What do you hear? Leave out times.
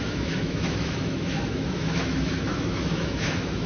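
Dry black chickpeas rattling and rushing as they are churned and tossed with an iron scoop in a large iron kadhai.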